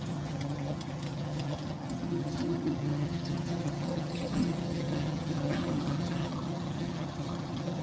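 Hot beef stock poured from a steel pot through a plastic strainer into a glass bowl, splashing and pattering steadily, with a steady low hum underneath.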